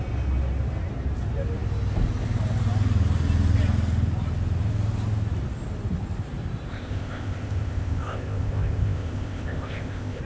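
Street traffic rumbling steadily, swelling as a vehicle passes between about two and five seconds in, with people's voices nearby.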